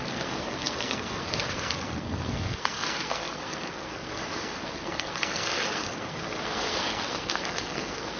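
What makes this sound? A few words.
waves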